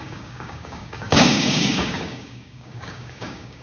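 Two martial-arts kick paddles clapped together once about a second in: a sharp, loud slap that echoes briefly in the room, the signal for the class to drop to the floor.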